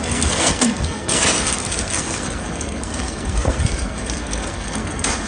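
A few faint, short rustles and knocks of goods being handled, over a low steady background rumble.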